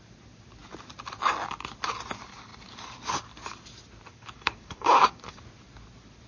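Hard plastic case turned and rubbed in the hands: a few short crackling scrapes and clicks, the loudest about four and a half seconds in.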